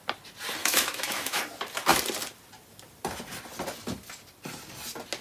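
Plastic-wrapped product packets rustling and crinkling as they are handled and rummaged from a cardboard box, with a few light knocks.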